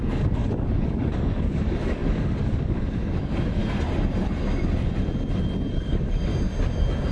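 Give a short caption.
Loaded coal hopper cars of a long freight train rolling steadily past, wheels clattering on the rails, with wind buffeting the microphone.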